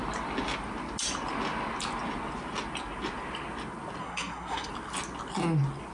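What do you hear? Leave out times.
Close-miked chewing of a mouthful of sausage, rice and cucumber, with scattered small mouth and spoon clicks.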